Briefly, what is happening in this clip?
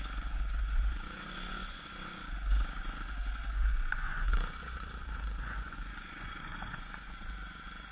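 160cc pit bike engine revving up and down while riding over a rough dirt track, with wind rumbling on the helmet microphone.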